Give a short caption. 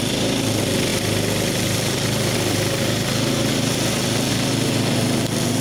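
Petrol engine of a wheeled, self-propelled string trimmer (Flo Blue Bird) running steadily at full working speed while its cutting line thrashes through dry grass.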